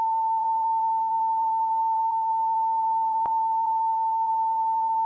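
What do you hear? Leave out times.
Steady single-pitch test tone of the kind that goes with colour bars.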